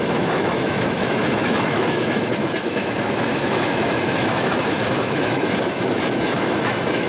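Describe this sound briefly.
A freight train of railway tank cars rolling past, its wheels clattering steadily over the rail joints.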